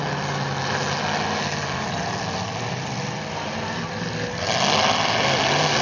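Demolition derby car engines running and revving over a steady din, growing louder about four and a half seconds in.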